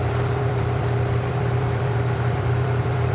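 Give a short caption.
Case IH 1660 Axial-Flow combine harvesting corn: its diesel engine runs steadily under load, a constant low drone with a steady fainter whine above it.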